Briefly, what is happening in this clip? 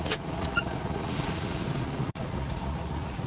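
Steady machine hum at a tire changer as a tyre is levered off an alloy wheel with a tire iron.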